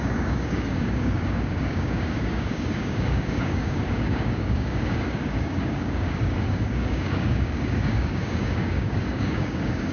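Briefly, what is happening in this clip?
Subway train running at speed through a tunnel, heard from inside the car: a steady rumble with the rattle and clatter of wheels on the track.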